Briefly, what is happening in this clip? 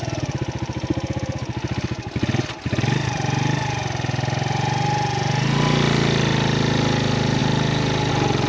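Motorcycle engine running.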